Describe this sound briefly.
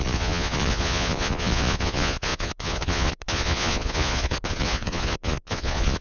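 Loud, even hiss of analog FPV receiver static recorded by the goggles.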